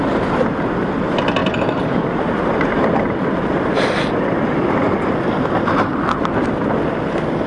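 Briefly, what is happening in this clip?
Aprilia SXR 160 scooter on the move: a steady rush of wind on the microphone with the engine and tyre noise underneath.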